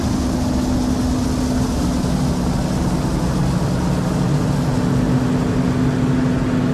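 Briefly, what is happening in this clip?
Kubota SVL97 compact track loader's diesel engine running steadily.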